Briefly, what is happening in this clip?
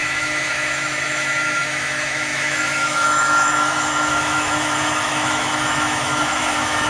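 Stepcraft M.1000 CNC router's spindle running at high speed while its small end mill cuts a carbon fibre sheet submerged in water, a steady whine over a hum.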